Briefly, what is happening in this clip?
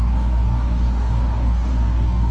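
A steady low machine hum with a faint, higher steady whine above it. No distinct clicks or knocks.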